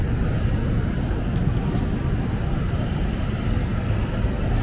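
Steady city street ambience: a low, even rumble of traffic and urban noise with no distinct event standing out.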